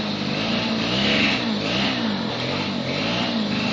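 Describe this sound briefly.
Motor and gears of an RC rock crawler running under throttle as it climbs rocks, the whine rising and falling in pitch over and over as the throttle is worked.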